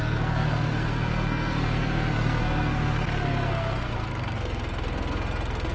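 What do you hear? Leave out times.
Ford 1710 tractor's three-cylinder diesel engine running steadily.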